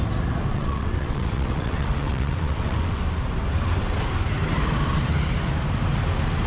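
Motorcycle engine running steadily while riding along a street, with road and traffic noise around it.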